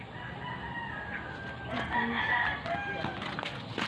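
A rooster crowing: one long drawn-out crow that swells about two seconds in, followed by a few sharp taps near the end.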